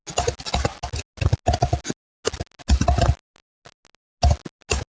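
Computer keyboard typing in short bursts of keystrokes, with a pause of about a second past the middle.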